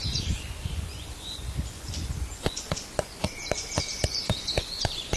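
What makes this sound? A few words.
toy tractor motor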